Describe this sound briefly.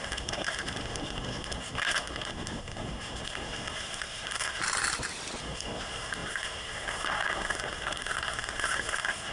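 Small metal parts of a balance scale's frame clicking and tapping as they are fitted by hand: scattered light clicks and clinks, with a handful of sharper ones spread through.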